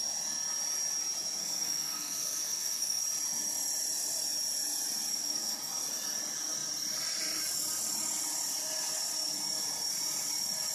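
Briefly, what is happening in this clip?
Radio-controlled flybarless helicopter hovering low, its rotor and motor running with a steady high whine.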